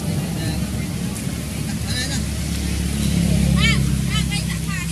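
A few short, high squeaks, each rising and falling, from a baby macaque in the last second and a half, over a low steady rumble.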